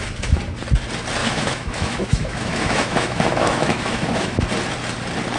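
Foil balloon being handled and squeezed: a rustling crinkle, with a few dull thumps, the loudest about four and a half seconds in.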